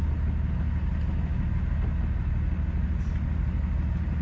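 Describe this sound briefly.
Parked semi truck's diesel engine idling, a steady low drone heard from inside the cab.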